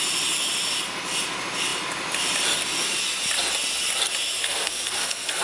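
Roll forming machine running, a red-coated steel sheet rubbing and scraping steadily through its stands of forming rollers.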